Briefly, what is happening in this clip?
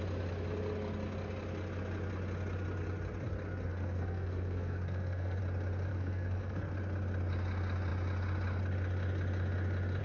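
Truck engine idling steadily, with a strong low hum.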